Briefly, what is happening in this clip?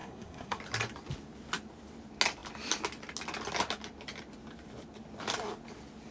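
Irregular light taps and clicks with a few short rustles: hands handling small things close to the microphone.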